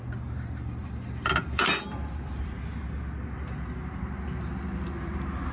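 Two quick metallic clinks about one and a half seconds in, as a steel spring pin and its coil springs are handled against the plow hitch's latch, over a low steady background noise.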